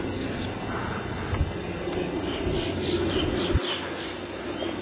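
Outdoor background noise, a steady even haze, with a few faint short high chirps about halfway through.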